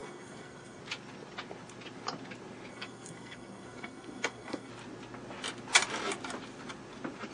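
GE 800D tube television running, with a steady high-pitched whine from its horizontal deflection circuit, under scattered faint clicks and ticks.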